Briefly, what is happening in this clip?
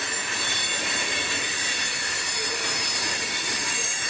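Freight cars rolling past, their steel wheels squealing steadily against the rails as a set of high-pitched tones over the rumble of the train.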